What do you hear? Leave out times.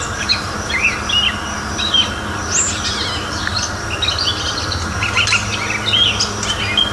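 Several songbirds singing: a steady stream of short chirps and twitters.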